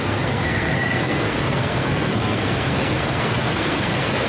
Creeky Tree Lowden Miller State Forest
A creeky pine in Lowden Miller State Forest.